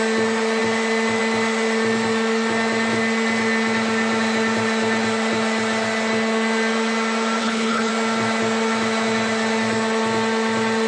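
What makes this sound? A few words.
orbital sander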